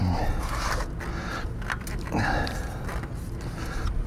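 Scattered clicks, knocks and scrapes of a Swagman e-Spec hitch-mounted bike rack being handled, as its frame-hold arm is adjusted onto an electric bike's frame.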